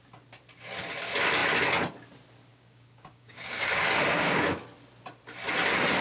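Juki MO-series overlock machine (serger) stitching fabric in three short runs, each growing louder as it goes, the last one stopping abruptly.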